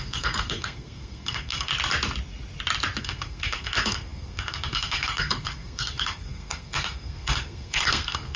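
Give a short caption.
Typing on a Keychron Q1 mechanical keyboard with lubed Gateron Milky Yellow linear switches, a stock steel plate and stock ABS keycaps, plate foam removed for a clacky sound: quick runs of keystrokes broken by short pauses.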